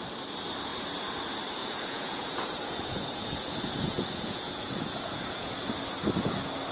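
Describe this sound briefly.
A steady high hiss over a low rumble.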